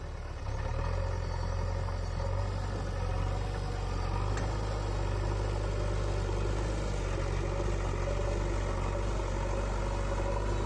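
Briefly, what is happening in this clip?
JCB 3DX backhoe loader's diesel engine running as the machine works the front loader bucket through soil.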